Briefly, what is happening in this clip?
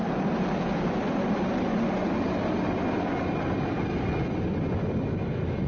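Several MD500 and Mi-2 helicopters flying past together.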